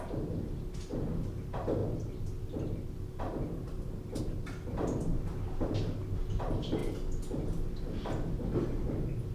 North Korean Infiltration Tunnel #4
A fourth infiltration tunnel was discovered on 3 March 1990, north of Haean town in the former Punchbowl battlefield. The tunnel's dimensions are 2 by 2 m (7 by 7 feet), and it is 145 metres (476 ft) deep.
1. Water dripping within the tunnel 2. Narrow gauge railway cart inside the tunnel 3. Propaganda broadcast heard braodcasting from North Korea into the Punchbowl Valley